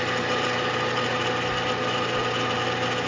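Milling machine spindle running at a steady speed while a center drill is fed into a magnesium workpiece: a steady, even hum with several fixed tones.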